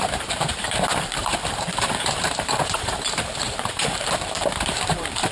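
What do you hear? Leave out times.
Hooves of a pack train of horses and pack animals walking over a rocky trail, many irregular clops and knocks as shod hooves strike stone and packed dirt.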